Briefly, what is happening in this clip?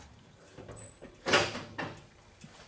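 Small-block Chevy V8 with open headers idling loudly, its ignition timing just set to 12 degrees before top dead center.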